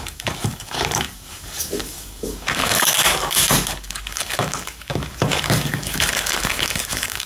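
A clear plastic packaging tray and foam soap roses crinkling and crackling as hands press slime onto the roses and pull them out of the tray, in irregular bursts loudest about two and a half to three and a half seconds in.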